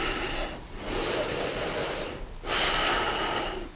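A woman's slow, audible breathing, about three long breaths each around a second and a half, with short pauses between them.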